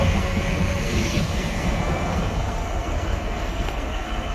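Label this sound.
train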